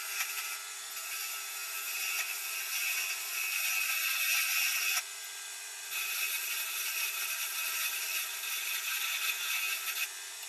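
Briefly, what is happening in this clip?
Small wood lathe running while a hand-held turning chisel cuts a spinning celery wood pen blank, giving a steady hissing scrape.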